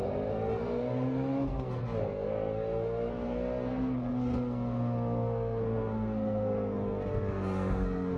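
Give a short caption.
Ford Mustang Shelby GT350's flat-plane-crank V8 at full throttle off a launch-control start, heard from inside the cabin.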